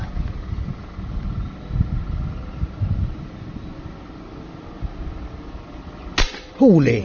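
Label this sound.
air rifle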